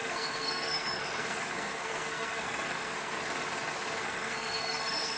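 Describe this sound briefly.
Textile warping machinery running steadily.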